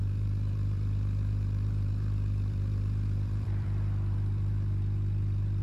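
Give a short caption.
BMW E46 325i's 2.5-litre M54 inline-six through aftermarket headers and a rear muffler, starting up and settling into a steady cold idle.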